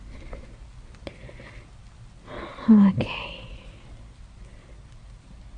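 A woman's soft, breathy whispered vocal sound about halfway through, with a few faint small clicks before it.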